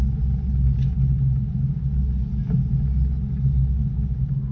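Fishing boat's engine running steadily under way, a low rumble with the rush of water and wind.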